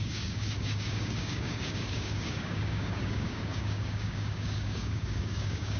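Hands rubbing dry beach sand into raw selvedge denim jeans: quick, repeated scrubbing strokes of sand against cloth, over a steady low hum.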